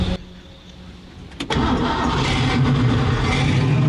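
A classic Ford Mustang's engine starts with a sharp click about one and a half seconds in, then runs steadily as the car pulls away.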